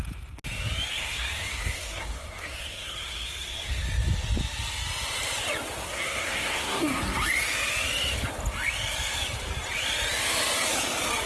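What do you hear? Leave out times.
Electric motor and drivetrain of a Traxxas Slash 4x4 RC car whining, rising and falling in pitch again and again as it accelerates and slows on tarmac, with a low rumble underneath.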